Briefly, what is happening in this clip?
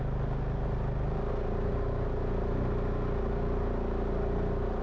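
2004 Honda Rancher ATV's single-cylinder four-stroke engine running under way, its pitch rising and falling with the throttle.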